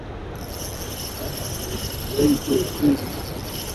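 Shallow creek water running steadily. A continuous high-pitched whine lies over it, and a few short low murmurs come a little past halfway.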